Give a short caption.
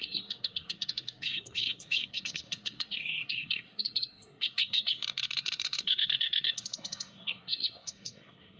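Male black-browed reed warbler singing.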